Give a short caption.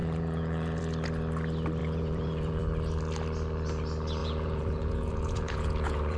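Steady hum of a motor running at constant speed, with light water splashes and drips over it.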